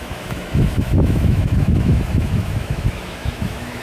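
Irregular low rumbling and bumping of handling noise on the phone's microphone, loudest from about one to three seconds in.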